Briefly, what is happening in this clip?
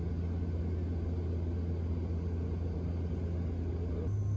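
Turboprop airliner's propellers and engines droning, heard inside the cabin.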